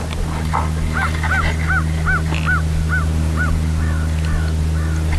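A bird calling faintly: a quick series of about eight short, evenly spaced notes that rise and fall in pitch, growing fainter toward the end, over a low steady hum.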